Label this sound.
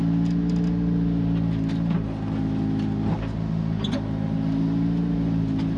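excavator engine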